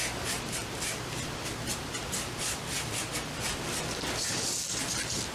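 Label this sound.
paintbrush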